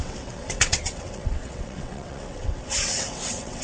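Pigeons cooing faintly, with a few light clicks about a second in and a short rustle near three seconds as a bottle and a head of garlic are handled.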